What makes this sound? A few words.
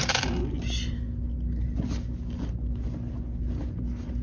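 coins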